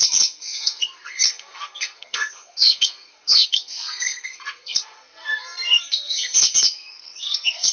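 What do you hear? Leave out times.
Oriental magpie-robin (kacer poci) singing without pause: a varied, chattering run of loud whistles, chirps and harsh rasping notes. Sharp clicks are mixed in throughout.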